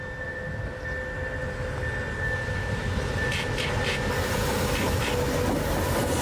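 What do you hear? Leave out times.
2TE116 twin-section diesel locomotive passing close by.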